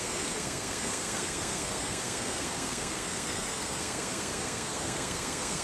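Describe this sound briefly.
The Beas River in flash flood rushing past, a steady, even wash of water noise.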